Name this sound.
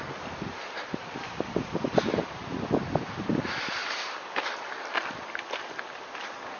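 footsteps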